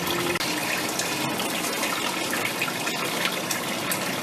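Steady trickle of water circulating through a PVC hydroponic grow tower, running on without a break.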